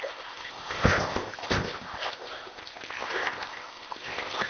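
Shallow river water splashing and sloshing in irregular bursts, with scattered sharp clicks, as a hooked grayling is drawn in through the shallows.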